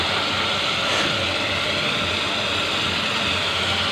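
Onion and ginger-garlic masala paste frying in oil in a pressure cooker over a low flame: a steady, even sizzle.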